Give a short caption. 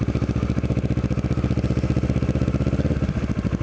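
Kawasaki Ninja 650R's parallel-twin engine running at low road speed, heard from the rider's seat, with a steady, even exhaust pulse.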